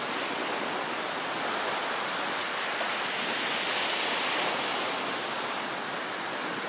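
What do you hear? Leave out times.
Small surf breaking and washing up a sandy beach: a continuous rushing wash that swells as each wave breaks and eases between them.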